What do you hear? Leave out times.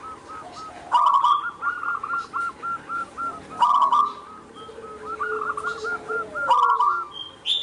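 Zebra dove (perkutut) singing its rolling coo: a quick run of short cooing notes ending in a louder note.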